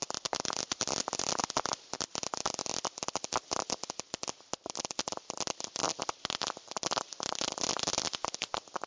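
Lotus Flower consumer fireworks fountain burning, with dense, rapid crackling pops over a steady hiss of sparks.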